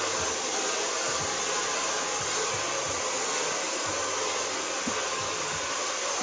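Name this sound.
hair dryer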